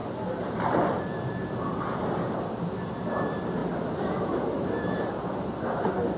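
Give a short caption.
Bowling-alley crowd chatter over a steady background rumble from the lanes, with no single pin crash standing out.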